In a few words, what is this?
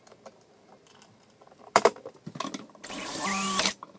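cordless drill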